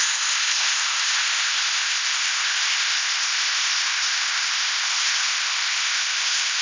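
Bacon and an egg frying in a grill pan on a portable gas stove, giving a steady, even sizzle.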